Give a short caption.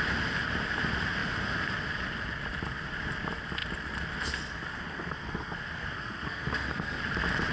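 Mountain bike riding down a dirt and gravel track: steady wind rush over the microphone.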